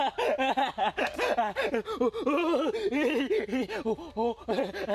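A man's voice calling out loudly and rapidly at a high pitch, in quick rising-and-falling syllables.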